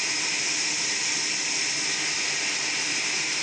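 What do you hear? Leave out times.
Trolley band sawmill cutting lengthwise through a log: a steady, high-pitched hissing whine of the blade in the wood, with the mill's motor running underneath.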